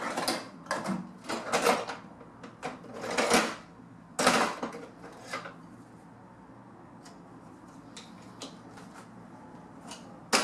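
Metal tool chest drawers sliding and loose hand tools clinking and rattling as someone rummages through them, in short clatters with a quieter stretch in the middle and another cluster of clatters near the end.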